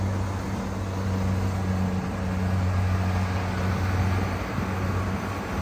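A rice combine harvester's diesel engine running steadily under load while it cuts, a constant low drone over the machine's mechanical clatter.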